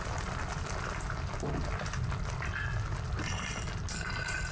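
Blended wet spice paste frying gently in oil in a steel wok, with a steady low hum underneath. A wooden spatula stirs through it briefly about three and a half seconds in.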